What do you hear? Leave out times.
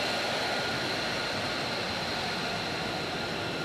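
F-35B jet engine (F135 turbofan) running at taxi power.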